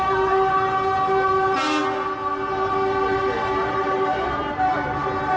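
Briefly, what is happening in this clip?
Lorry air horns sounding almost without a break, a held note with several tones stacked, over passing diesel truck engines.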